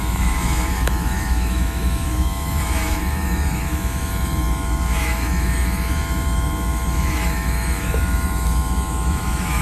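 Electric hair clipper running without a guard, a steady buzz that swells briefly about every two seconds as the blade is drawn through the hair.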